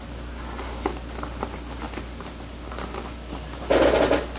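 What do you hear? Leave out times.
Sheet of paper rustling and crinkling as it is folded and pressed closed by hand.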